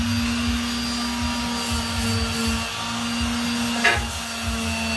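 A handheld electric sanding tool runs steadily with a motor hum while sanding rust off a steel truck step rail. There is one sharp knock about four seconds in.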